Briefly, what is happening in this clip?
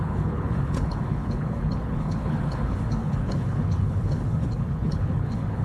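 Road and engine noise inside a moving car: a steady low rumble of tyres and engine.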